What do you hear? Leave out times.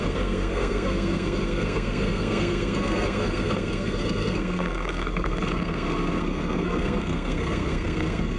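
Briggs & Stratton LO206 four-stroke single-cylinder kart engine running hard at racing speed, heard from the kart itself.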